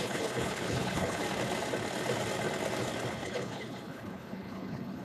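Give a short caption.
Merritt sewing machine running as it stitches a seam through fabric, a steady mechanical whirr.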